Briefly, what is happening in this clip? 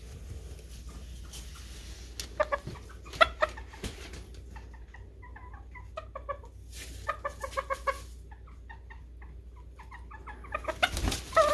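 Serama bantam chickens clucking in short bursts.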